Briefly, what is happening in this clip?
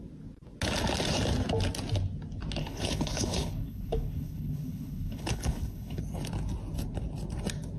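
A plastic bag of loose cosmetic powder crinkling as it is handled and cut with scissors.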